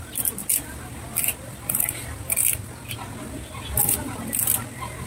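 Moringa (malunggay) leaves being stripped off their stems by hand: faint, crisp rustling snips as the leaflets snap off, coming in short bursts about one or two a second.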